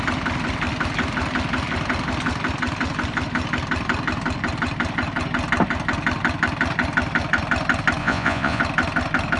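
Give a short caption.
A diesel engine idling steadily with a fast, even pulse.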